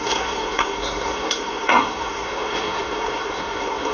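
A few light clicks and knocks of a kitchen utensil against a pan and a small bowl. The loudest comes about two seconds in with a short ring, over a steady low hiss.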